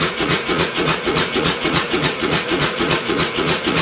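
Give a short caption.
Homemade four-cycle engine converted from a two-cylinder air compressor, turned over by an electric motor, giving a steady, even, rapid mechanical beat. It is being cranked to start with the ignition on, but is not running on its own; its spark plug was later found soaked with gasoline, so it was misfiring or flooded.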